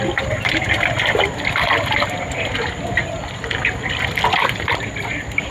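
Water splashing and trickling in small, irregular splashes.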